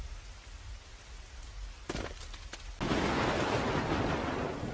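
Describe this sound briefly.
Rain falling steadily.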